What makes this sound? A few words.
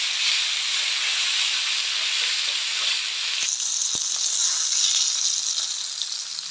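frying fish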